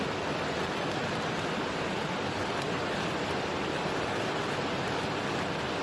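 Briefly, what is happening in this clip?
Fast-flowing river rushing steadily over rocks.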